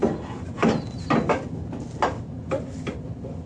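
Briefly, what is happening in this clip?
Irregular metallic clicks and knocks as parts and tools are handled on a car's front hub and suspension during reassembly, about ten separate impacts.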